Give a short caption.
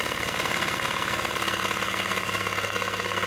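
3D-printed rhombic-drive Stirling engine running, a fast rhythmic clatter from its plastic mechanism.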